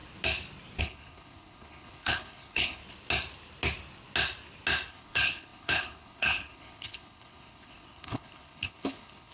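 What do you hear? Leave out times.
Sharp wood-on-wood knocks of a stake being hammered into the ground.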